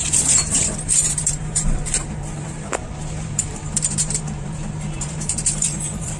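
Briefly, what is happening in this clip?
Scattered light clinks and taps of spoons and containers against stainless steel bowls while ingredients are added, over a steady low hum.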